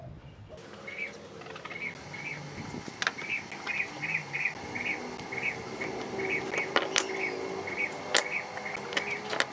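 Fired clay bricks being set down on a concrete floor and knocked against one another, giving scattered sharp clacks and taps. Behind them is a steady repeating high chirp, about two a second, and a low hum.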